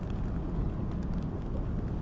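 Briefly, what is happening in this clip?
Steady low rumble of wind on the microphone, with scattered raindrops ticking on a rain jacket.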